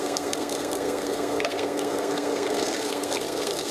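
Potato, minced meat and egg patties shallow-frying in hot oil in a pan: steady sizzling with many small crackles and pops.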